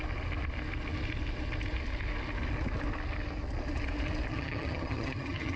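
Mountain bike rolling fast over a loose gravelly dirt road on Fast Track tyres: a steady, loud tyre rumble mixed with wind noise on the microphone.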